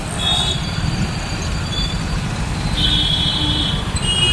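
City road traffic with a steady low rumble, and vehicle horns sounding over it: a short toot just after the start, then longer honks from about three seconds in.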